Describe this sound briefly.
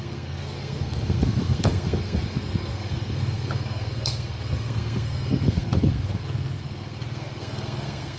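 Sharp plastic clicks and handling knocks as an electric kettle's housing and switch assembly are fitted back together by hand.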